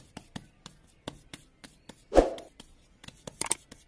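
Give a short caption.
Hands patting and slapping fresh cow dung flat in a plate mould: irregular soft wet slaps in two spells.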